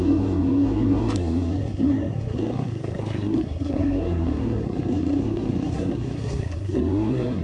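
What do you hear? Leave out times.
ZUUM CR300NC enduro motorcycle engine heard from on board, revving and labouring up and down under load on a steep off-road climb.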